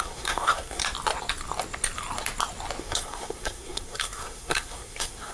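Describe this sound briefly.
Close-miked chewing and biting of a mouthful of rice and fish eaten by hand, with many sharp, irregular wet clicks and smacks.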